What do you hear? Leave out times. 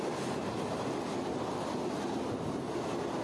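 A WAP7 electric locomotive sounding its horn as it passes at speed.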